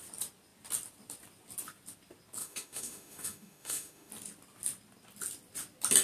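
Eating sounds of people having chicken biryani with their hands: soft, irregular chewing and lip-smacking clicks and fingers working rice on plates, with a louder mouth sound about five and a half seconds in.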